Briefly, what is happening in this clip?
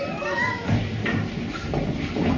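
Several children's voices calling and talking over one another.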